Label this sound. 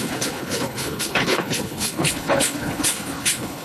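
machinery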